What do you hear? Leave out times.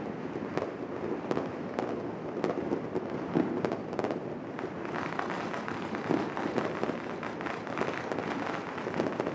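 Fireworks and firecrackers going off all at once across a whole city: a dense, unbroken crackle of bangs.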